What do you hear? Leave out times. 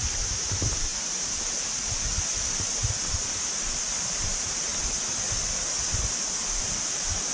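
Steady rushing of a rocky mountain stream, with low irregular thumps underneath.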